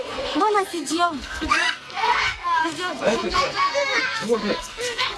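Children's voices calling and chattering, mixed with adult speech.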